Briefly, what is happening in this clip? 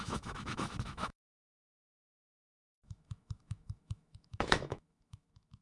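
Fine-tip felt pens scratching densely across sketchbook paper.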